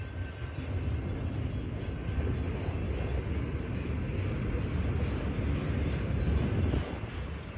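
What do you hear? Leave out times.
Enclosed autorack freight cars rolling past, a steady low rumble of wheels on rail joints with some clickety-clack.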